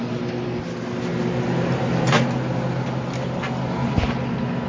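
Microwave oven door unlatching with a sharp click and swinging open, followed by a few lighter knocks, over a steady electrical hum.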